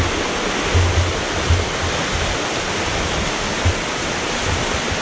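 Fast-flowing mountain creek rushing steadily over rocks, with irregular low rumbles of wind buffeting the microphone.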